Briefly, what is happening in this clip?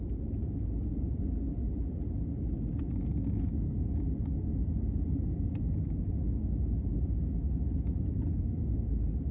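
Airbus A320-family airliner's jet engines at takeoff power heard from inside the cabin, a loud steady rumble through the takeoff roll, liftoff and initial climb.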